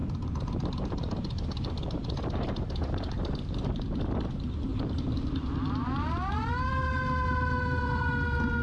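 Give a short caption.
Motorcycle riding on the road: steady engine and wind noise.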